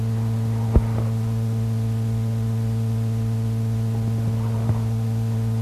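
Steady mains hum with faint tape hiss on an old reel-to-reel tape recording during a blank stretch between recorded segments. A sharp click comes about a second in, and a fainter one near the end.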